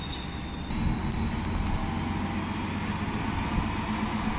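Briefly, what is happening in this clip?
Diesel locomotive running as it approaches.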